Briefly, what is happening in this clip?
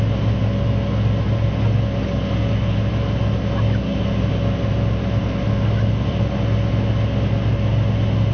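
A small engine running steadily at a constant speed, with an even hum.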